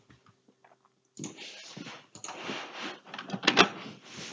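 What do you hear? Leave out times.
Computer keyboard typing.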